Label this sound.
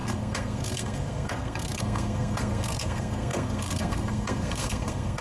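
ratchet wrench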